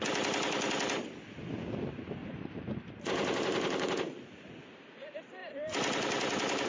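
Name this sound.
machine gun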